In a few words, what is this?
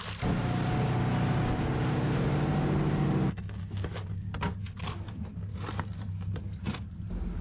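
outboard motor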